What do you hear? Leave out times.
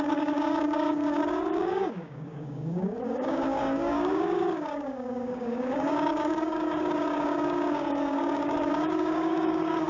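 7-inch FPV racing quadcopter's brushless motors and propellers whining, heard on the drone's own camera audio.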